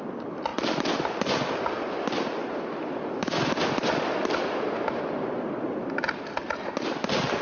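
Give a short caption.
Aerial fireworks shells bursting in dense, overlapping bangs and crackle.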